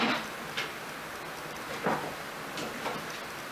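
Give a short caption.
Kittens moving about in and around a plastic pet carrier with a wire door: a few sharp clatters and taps.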